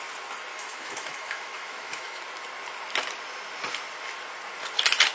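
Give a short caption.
Popping candy crackling in a mouth: scattered small pops.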